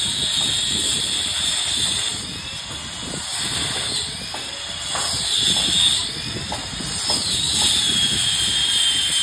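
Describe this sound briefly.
Handheld angle grinder cutting a chase into a brick wall for electrical wiring. Its high motor whine sags in pitch as the disc bites into the brick and climbs back when the load eases, several times, over a steady grinding noise from the cut.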